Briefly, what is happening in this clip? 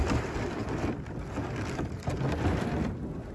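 Rumbling, crackling handling noise picked up by a camera fixed to a plastic canoe's bow as the boat is moved about on land.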